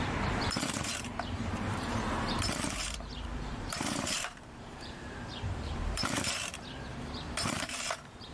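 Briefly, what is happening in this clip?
Two-stroke 40cc Craftsman chainsaw being pull-started.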